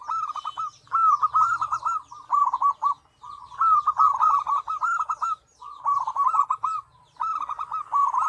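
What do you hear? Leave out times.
Several zebra doves (perkutut) cooing, with voices of differing pitch.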